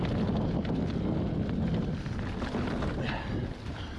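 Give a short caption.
Mountain bike riding down a leaf-covered dirt trail: tyres rolling and crunching over dry leaves, with a low wind rumble on the microphone.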